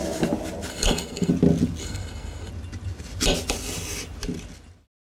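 A small knife cutting up an apple on a china plate: a few sharp clicks and taps as the blade goes through the fruit and meets the plate, spaced a second or two apart.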